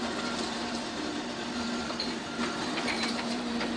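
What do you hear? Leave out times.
Heavy diesel machinery running: first a backhoe loader's engine with a steady hum.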